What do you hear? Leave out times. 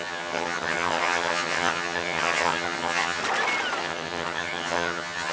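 Shallow stream rushing over rocks, with splashes as a bear cub lunges through the water after salmon, and gulls calling over it again and again with short, high, falling cries.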